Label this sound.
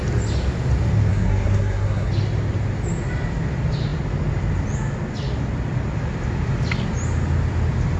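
traffic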